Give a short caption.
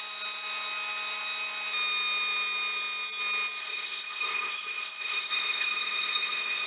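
A few knocks from plywood being handled.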